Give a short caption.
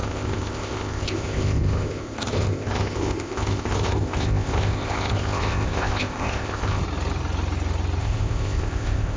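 Sonalika Mileage Master 39 tractor's diesel engine running with a steady low hum.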